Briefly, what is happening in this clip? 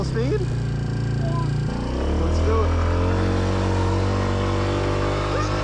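Small Can-Am youth ATV engine running at a steady speed while riding.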